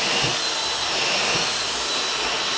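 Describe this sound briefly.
Vacuum cleaner running with its nozzle drawn over a cat's fur.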